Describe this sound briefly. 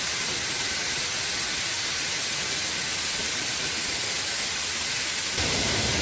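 Steady rushing of a terraced waterfall's cascading white water, loud and even.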